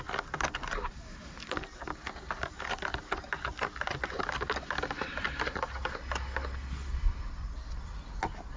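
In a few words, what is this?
handling noise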